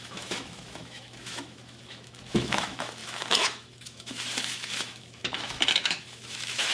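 Plastic bubble-wrap packing crinkling and rustling in irregular bursts as a wrapped item is pulled out of a cardboard box and unwrapped, with a couple of knocks as things are set down on the counter.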